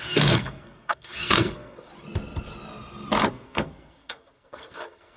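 A small electric motor whirring in short spurts that rise and fall in pitch, with a steadier run in the middle and scattered clicks and taps between.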